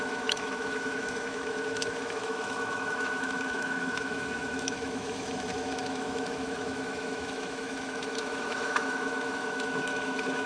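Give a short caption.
Diver propulsion scooter's motor running steadily underwater, a whine of several held tones over a light hiss, with scattered faint clicks.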